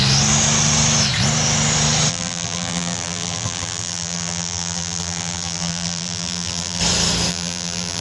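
A tractor-pull tractor's engine running hard under load as it drags the weight-transfer sled. It holds a steady pitch, with one brief dip and recovery about a second in.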